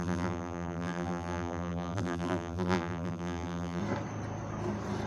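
Long metal ladle stirring thick gravy in a large metal pot, with a few light scrapes and taps of the ladle against the pot over a steady low hum.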